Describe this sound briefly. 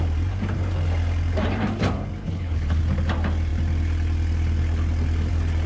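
Case Poclain tracked excavator's diesel engine running steadily.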